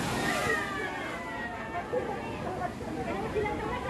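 A sea wave breaking and splashing against the rocks at the mouth of a sea cave, loudest in the first second, with people's voices over it.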